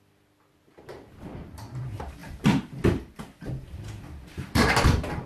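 A person coming in through a workshop door: near silence for about a second, then footsteps and handling noises, with two sharp knocks around the third second and a loud burst of noise about five seconds in.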